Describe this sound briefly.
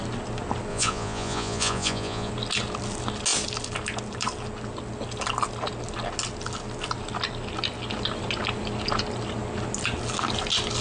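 Close-miked eating: biting into and chewing corn on the cob, with many short, sharp, wet clicks and smacks.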